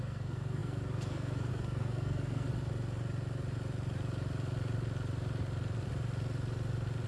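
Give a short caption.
A motorbike engine runs steadily while riding along a city street, with other motorbikes passing.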